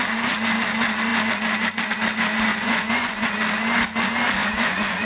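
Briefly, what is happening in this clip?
Electric countertop blender motor running hard, pureeing large red chilies and tomatoes with the other spice-paste ingredients.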